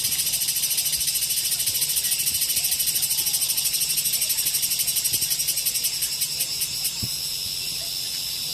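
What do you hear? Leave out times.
Cicadas singing in a high-pitched, pulsing buzz.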